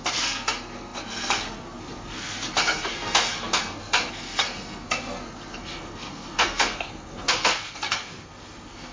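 Irregular sharp knocks and clatter in a large hall, some of them fairly loud, mixed with brief calls from people.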